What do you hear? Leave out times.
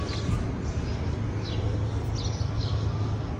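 Small birds chirping, with short high chirps repeated over and over, over a steady low outdoor hum.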